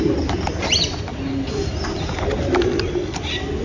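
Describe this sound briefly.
Pigeons cooing steadily in the background with small birds chirping, over a few sharp clicks of plastic as screws are driven into a toy motorbike's wheels.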